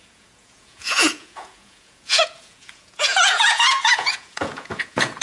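A girl laughing, starting about a second in with short bursts, then a longer run of laughter about three seconds in, breaking into quick short pulses near the end.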